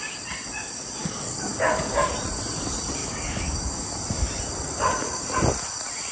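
Steady high-pitched chorus of insects, with a few brief louder sounds about one and a half seconds in and again around four and a half to five and a half seconds in.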